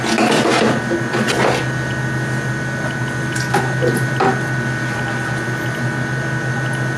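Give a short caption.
A few light knocks and clicks of tubing and a plastic jug being handled.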